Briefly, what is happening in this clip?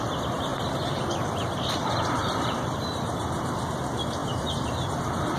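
Many small birds chirping continuously in quick short calls, with a few footsteps on pavement.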